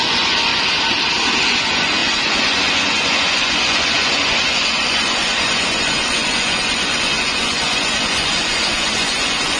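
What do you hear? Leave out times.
Large sawmill bandsaw running steadily and ripping trembesi (rain tree) planks as they are fed through the blade: a continuous hiss of blade and machinery.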